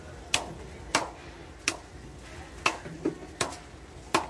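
Heavy fish-cutting knife chopping through a snapper onto a wooden log chopping block: about six sharp chops, irregularly spaced.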